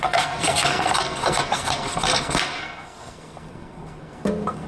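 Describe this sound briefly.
Clattering and clinking of stainless-steel kitchen gear, a steel bowl and a commercial wire tomato slicer, as tomatoes are handled and sliced. It comes in two bursts of quick knocks.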